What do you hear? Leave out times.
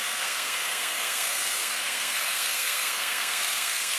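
Steam locomotive 35028 Clan Line, a rebuilt Merchant Navy class Pacific, standing and blowing off steam with a loud, steady hiss.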